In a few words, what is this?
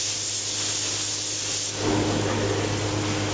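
spray gun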